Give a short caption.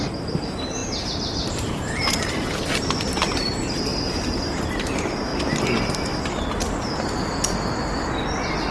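Small birds chirping and trilling in woodland over a low background hiss, with scattered faint clicks and knocks.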